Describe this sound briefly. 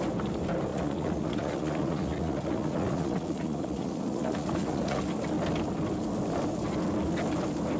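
SuxiDi 110V electric drum poultry plucker running steadily, tumbling a scalded turkey against its rubber plucking fingers with irregular slaps, while water from a hose spray nozzle hisses into the drum to wash the feathers out.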